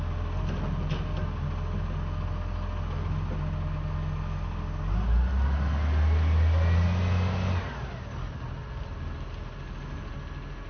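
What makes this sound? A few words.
garbage truck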